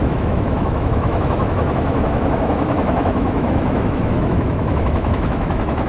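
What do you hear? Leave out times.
Train horn sounds two short blasts, each a chord of several notes.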